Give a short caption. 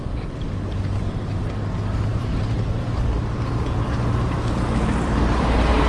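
Road traffic.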